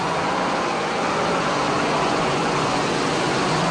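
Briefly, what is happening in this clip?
Forest-service fire truck's diesel engine running steadily at close range, a low hum under a broad hiss.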